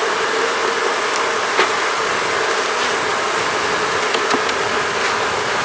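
Honeybees humming steadily from an open hive, with a couple of light clicks from the frames being worked about one and a half seconds in and again near the middle.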